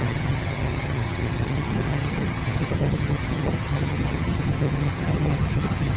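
Vehicle engine running with a low rumble that grows louder and more uneven from about two and a half seconds in.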